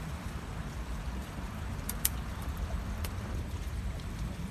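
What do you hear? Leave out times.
Hands groping among rocks and dry twigs at the mouth of a crab burrow, giving scattered sharp clicks and light rustling.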